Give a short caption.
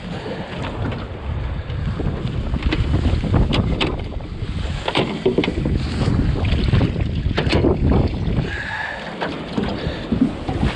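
Wind rushing over the microphone as a small open boat travels across the water, a loud, uneven low rumble, with a few short knocks from the hull.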